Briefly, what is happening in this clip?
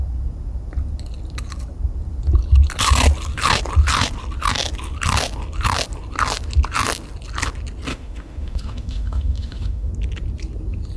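A dog crunching and chewing a dried pollack treat.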